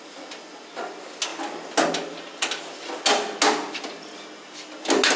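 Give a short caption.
A pry bar being levered and worked into the door gap of a locked sheet-metal safety locker in a forced-entry attempt. It gives irregular metallic clanks and knocks with a short ringing tail, with fainter scraping and clicks between them.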